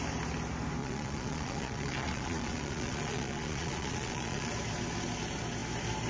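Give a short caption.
Pressure washer engine running steadily under load, over the hiss of water jets from a flat surface cleaner pushed across wet, foamy paving slabs.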